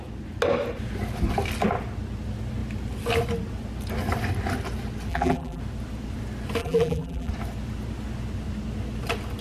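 Chunks of celery, carrot, onion and garlic dropped by hand into a large nonstick soup pot, giving a scattered run of short knocks and thuds about once a second.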